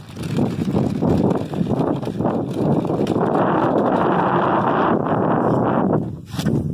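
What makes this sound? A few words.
measuring wheel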